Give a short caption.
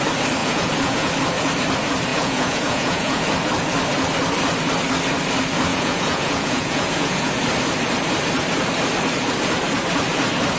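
PE-250×400 jaw crusher and its belt conveyors running, driven by a 15 kW electric motor through V-belts: a loud, steady mechanical din with a low hum underneath.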